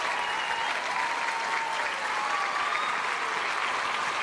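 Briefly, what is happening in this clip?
Large live audience applauding steadily.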